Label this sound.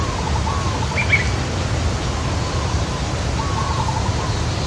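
bird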